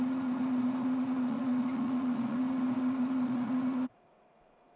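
Traeger pellet grill's fan running as the grill starts up: a steady hum over a hiss. It cuts off suddenly about four seconds in, leaving quiet room tone.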